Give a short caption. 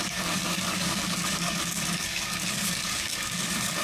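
RepRap Prusa Mendel 3D printer running a fast print at 120 mm/s: its stepper motors hum and buzz.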